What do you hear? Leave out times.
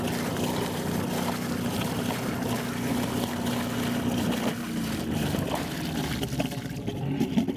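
Yanmar 2YM15 two-cylinder marine diesel running, its wet exhaust spurting cooling water out of the hull outlet with a steady splashing and gurgling.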